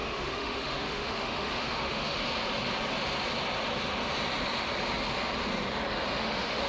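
Handheld gas torch flame burning with a steady rushing noise while a seam on a brass truck-radiator tank is soldered with filler rod.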